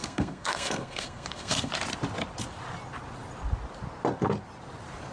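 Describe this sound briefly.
Lodge Sportsman's Grill cast iron parts and their cardboard box being handled: rustling.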